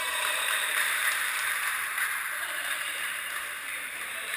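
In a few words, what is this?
sports hall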